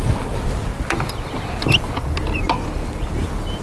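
A few sharp clicks, one much louder than the rest about a second in, with a few faint short chirps.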